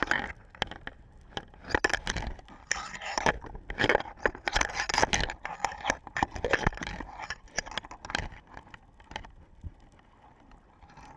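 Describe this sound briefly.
Underwater sound through a waterproof action camera's sealed microphone.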